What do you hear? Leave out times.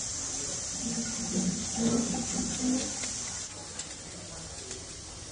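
A cleaver scraping scales off large fish on a stone slab.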